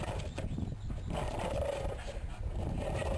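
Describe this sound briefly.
Pembroke Welsh corgi growling while gripping a frisbee.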